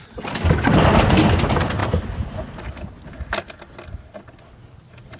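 Diatomaceous earth being shaken and spread in a wooden chicken nesting box: a loud rustling, scraping burst lasting about two seconds, then a sharp click and a few faint ticks.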